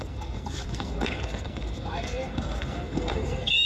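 Shouting and chatter of players and onlookers at a kabaddi match, with a few sharp slaps. Near the end, a referee's whistle is blown in one short, shrill blast.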